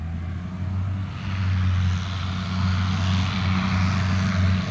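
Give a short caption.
Zlin Z-137T Agro Turbo's Walter M601 turboprop engine and propeller powering up for take-off.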